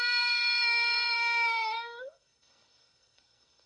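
A small boy crying out in one long, held wail that slides up in pitch and breaks off about two seconds in.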